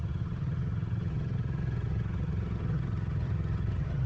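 Vehicle engine running with a loud, low, evenly pulsing rumble, heard close up.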